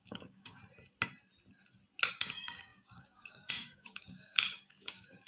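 A metal spoon stirring a thick spice paste in a glass bowl, scraping and clinking irregularly against the glass, with a few louder knocks spread through.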